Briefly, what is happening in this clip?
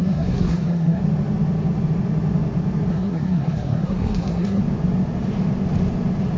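Mercedes-Benz O 530 G Citaro articulated bus under way, its diesel engine and drivetrain rumbling steadily.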